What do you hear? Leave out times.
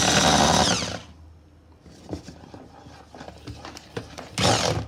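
Electric hand mixer with twin beaters running in a bowl of brownie batter, mixing the flour and cocoa in: a short burst.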